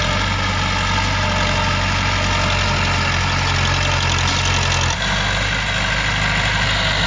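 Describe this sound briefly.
Farm tractor's diesel engine running steadily while pulling a cultivator through tilled soil.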